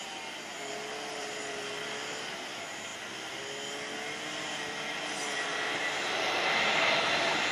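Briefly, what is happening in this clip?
Airbus A320neo with Pratt & Whitney PW1100G geared turbofan engines approaching to land. The engines' rushing jet noise grows steadily louder as the airliner nears, with faint wavering tones, and almost none of the harsh metallic whine of older engines.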